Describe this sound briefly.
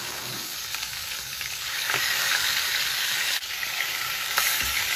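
Marinated chicken legs sizzling as they fry in hot oil in an aluminium pan.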